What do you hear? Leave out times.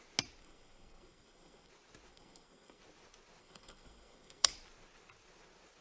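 Diagonal cutters snipping through wires of the tailgate wiring harness.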